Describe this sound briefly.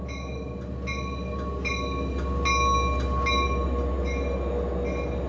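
Diesel-hauled commuter train pulling past a station platform.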